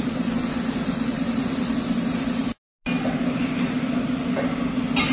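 Thick tomato jam bubbling and sizzling as it boils in an iron kadai, over a steady low hum. The sound drops out briefly about two and a half seconds in, and a sudden louder noise comes near the end.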